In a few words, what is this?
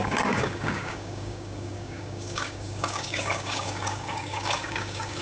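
water pouring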